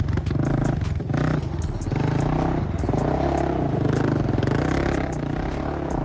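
Suzuki LT-Z400 quad's single-cylinder four-stroke engine revving hard and changing pitch as the rear wheels spin and slide across loose gravel, with tyres scraping and gravel clattering. The revs climb highest in the middle.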